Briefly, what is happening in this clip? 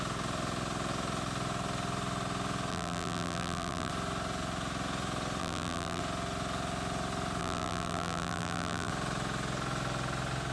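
Small petrol engine driving a rice milling machine, both running steadily at a constant speed, with no change as grain is fed into the hopper.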